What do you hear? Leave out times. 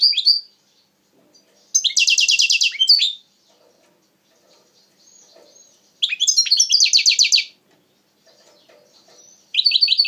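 European goldfinch singing.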